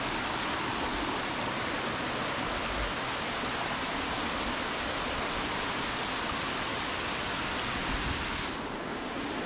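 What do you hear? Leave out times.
A small waterfall cascading over rocks into a stream, giving a steady rush of falling water.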